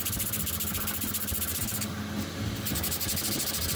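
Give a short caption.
Hand nail file being worked briskly back and forth against plastic nail tips, a dense run of quick scratchy strokes broken by a few short pauses.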